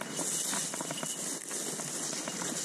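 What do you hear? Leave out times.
Dry grass and brush rustling and crackling underfoot as someone walks through cover.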